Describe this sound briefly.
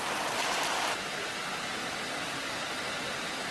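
Heavy artificial rain from the overhead nozzles of a large-scale rainfall simulator, pouring onto wet ground and standing water in a steady hiss of downpour.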